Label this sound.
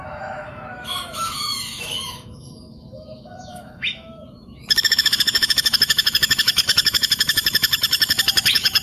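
woodpecker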